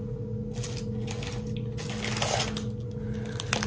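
Light scattered clicks and faint crinkling of hands handling a wax melt sealed in a clear plastic bag, over a steady low hum.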